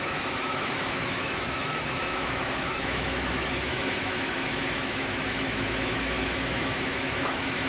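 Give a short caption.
Large sawmill band saw running with a loud, steady, even rush of noise while it resaws red meranti planks.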